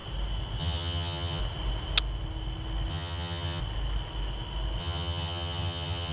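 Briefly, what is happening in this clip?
Steady outdoor background: a constant low rumble under a continuous high-pitched whine at two pitches.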